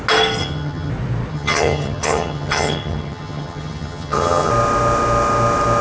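A stainless steel pitcher clinks four times against the metal drip tray grate of an espresso machine. About four seconds in, the machine's pump starts with a steady hum as the espresso shot is pulled.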